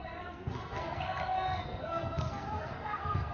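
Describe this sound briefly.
A volleyball bouncing with low thuds on a wooden sports-hall floor, several times, with the players' voices echoing in the hall.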